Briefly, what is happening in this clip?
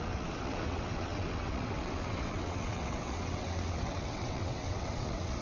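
Debris flow of mud, water and stones surging down a rocky channel: a loud, steady rumble with no let-up.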